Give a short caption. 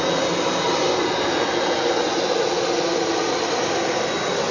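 Jet aircraft engine noise.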